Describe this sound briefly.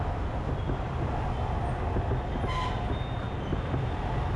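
City road traffic heard from a moving motorcycle.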